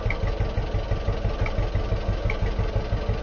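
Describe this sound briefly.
John Deere AR tractor's two-cylinder engine running with a steady, even popping beat.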